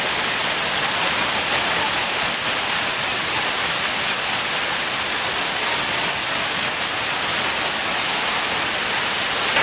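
Water cascading and splashing over boulders close to the microphone: a steady, hissing rush of white water.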